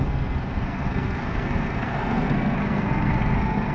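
Massey Ferguson 6715S tractor's four-cylinder diesel engine idling steadily close by, growing a little louder about halfway through.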